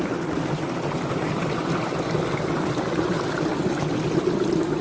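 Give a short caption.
Muddy rainwater runoff flowing and trickling along a small weeded ditch: a steady sound of running water.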